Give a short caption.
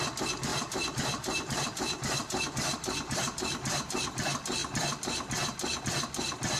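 Historic 1905 MAN DM10 vertical diesel engine running steadily, its valve gear and cylinder giving a fast, even, rhythmic clatter.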